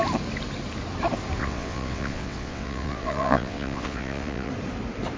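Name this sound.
duckling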